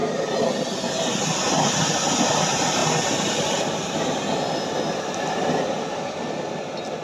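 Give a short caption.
Blower-fed waste-oil burner running full: a steady roar of flame and fan.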